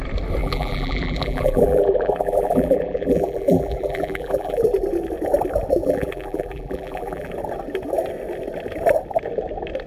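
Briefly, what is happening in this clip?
Underwater noise picked up through a camera's waterproof housing.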